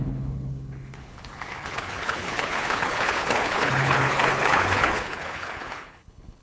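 The orchestra's final chord dies away in the hall's reverberation, then the audience breaks into applause about a second in. The applause cuts off suddenly near the end.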